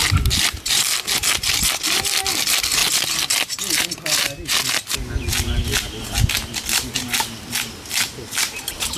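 Knives scraping the scales off two large black carp, quick repeated rasping strokes, several a second, with more than one blade going at once. Boys' voices talk over the scraping.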